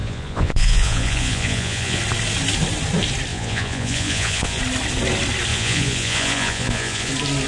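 Water from a garden hose spraying and splashing onto an elephant's hide, a steady hiss. A sudden loud thump about half a second in fades away over about a second, and a few faint clicks come later.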